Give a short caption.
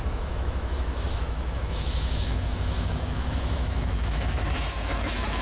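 Two Amtrak passenger trains passing each other on adjacent tracks, with the loud, steady rumble of wheels on rail and thin, high wheel squeal.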